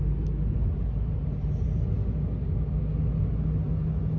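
Steady road and engine rumble heard inside the cabin of a moving car, with a faint constant hum.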